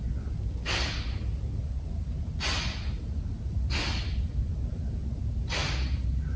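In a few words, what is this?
breathing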